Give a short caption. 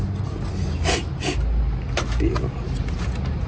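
Scattered clicks and light clatter of a deep fryer's metal basket, plastic lid and packaging being handled, over a low steady hum.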